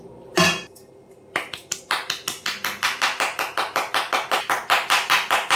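One sharp knock, then a fast, even run of sharp taps, about five a second, growing louder.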